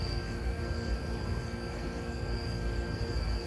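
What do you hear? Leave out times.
Night insects calling in repeated short high pulses over a low steady rumble.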